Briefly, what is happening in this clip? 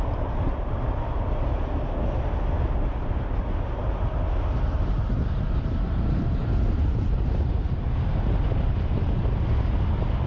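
Heavy wind rush on the microphone while riding a 72-volt electric bike at speed, with a faint whine from its 3000-watt motor slowly rising and falling underneath.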